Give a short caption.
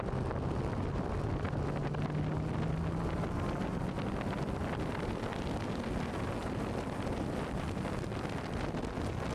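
Wind and road noise rushing over the microphone of a car moving at speed.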